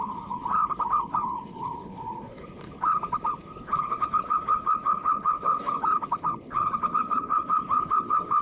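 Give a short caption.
Zebra dove (perkutut) singing.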